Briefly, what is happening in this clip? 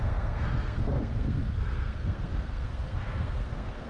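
Wind buffeting a cyclist's helmet-camera microphone while riding, a steady low rumble.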